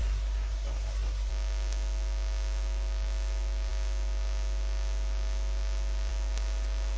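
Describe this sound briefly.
Steady low electrical mains hum with no other clear sound.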